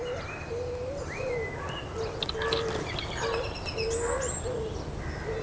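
Birds singing: higher whistled, gliding phrases from songbirds, and a short low note repeated many times throughout.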